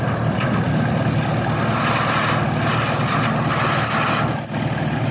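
Diesel farm tractor engines running steadily, growing louder for a couple of seconds from about two seconds in, then dipping briefly near the end.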